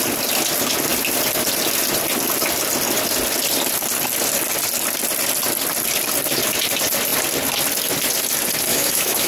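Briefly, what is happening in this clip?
Steady rain, with water dripping and trickling off the edge of a corrugated roof.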